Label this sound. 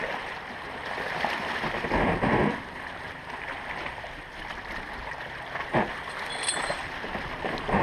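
waves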